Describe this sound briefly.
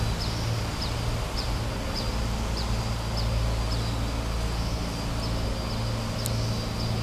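A steady low droning hum with a rumble in it, unchanging throughout.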